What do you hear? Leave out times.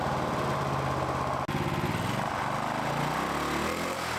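Small single-cylinder four-stroke engine, built from Honda GX200 and Predator 212 parts, running continuously on its first runs on an engine stand, its pitch wavering a little.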